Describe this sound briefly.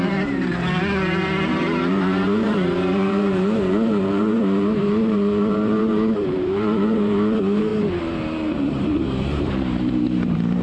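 Dirt bike engine being ridden hard, its pitch climbing and dropping again and again with throttle and gear changes.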